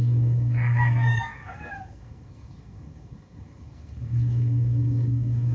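A rooster crows once, about half a second in, a call of about a second and a half. Under it a loud steady low hum stops abruptly just after the crow and comes back a few seconds later.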